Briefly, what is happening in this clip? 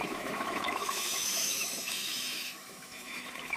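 Scuba diver breathing through a regulator underwater: a hiss on each inhale and a rush of bubbles on each exhale, in slow, regular breaths.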